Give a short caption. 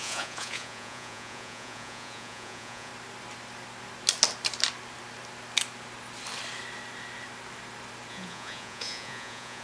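Steady background hum, like a fan, with occasional short clicks and rustles as a gel pen and paper are handled on the desk.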